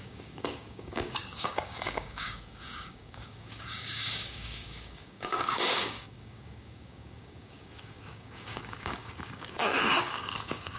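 Small plastic cases being handled and opened: scattered clicks and taps, a rustling stretch about halfway through, then one loud sharp snap just after it, and more rustling and clicks near the end.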